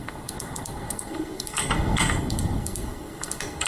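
Typing on a computer keyboard: quick, irregular key clicks, busiest around the middle.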